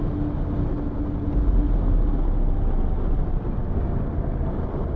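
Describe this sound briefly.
Yamaha motorcycle on the move.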